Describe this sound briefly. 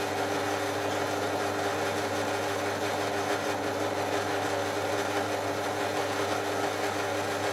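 Drill press motor running steadily while its twist bit cuts into a metal block clamped in a vise, with a constant hum under a harsh cutting hiss.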